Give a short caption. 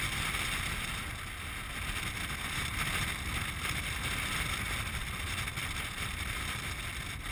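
Land yacht under sail on a dry lake bed.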